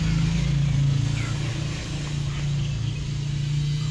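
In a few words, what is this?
motor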